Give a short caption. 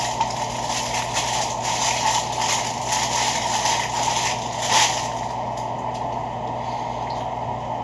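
McDonald's paper bag and paper sandwich wrapper rustling and crinkling as a sausage muffin is taken out and unwrapped.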